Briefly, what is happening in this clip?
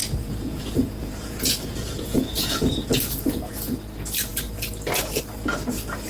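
Mukbang eating sounds: wet chewing and lip smacks with scattered short clicks, as rice and egg are eaten by hand.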